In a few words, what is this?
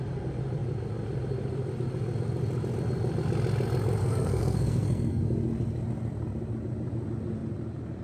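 diesel locomotive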